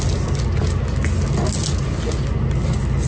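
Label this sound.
plastic film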